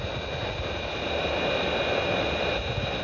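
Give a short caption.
Hot-air reflow station's blower pushing a steady hiss of hot air out of its nozzle, with a faint steady high whine, while solder is reflowed to seat a replacement surface-mount part on a circuit board.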